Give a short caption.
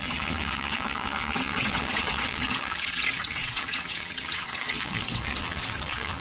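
Bosch washing machine filling: mains water from the inlet valve rushing into the detergent drawer.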